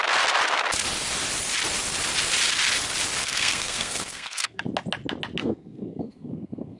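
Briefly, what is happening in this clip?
A hammer knocking on a slab of red sandstone scored along a line, with gritty scraping of stone on grit, to snap off the scored edge strip.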